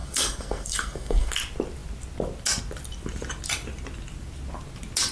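Close-miked eating sounds: wet chewing with a string of sharp, irregular mouth smacks and clicks.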